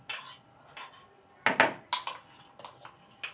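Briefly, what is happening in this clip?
Steel spoon clinking and scraping against a small steel cup as crushed garlic is scraped out into a mixing bowl: a scatter of sharp taps.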